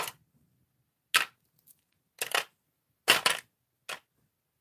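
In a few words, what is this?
plastic toys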